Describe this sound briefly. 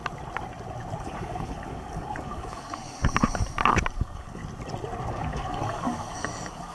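Underwater sound of scuba diving: regulator breathing.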